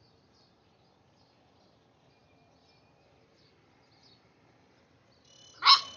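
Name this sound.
puppy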